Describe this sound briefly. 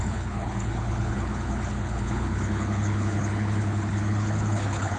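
Diesel engine of heavy earthmoving equipment running under load, its speed rising and falling.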